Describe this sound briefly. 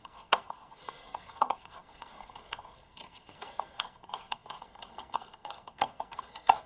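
Scattered light clicks and taps of cable terminals and hardware being handled at a 12V bus bar.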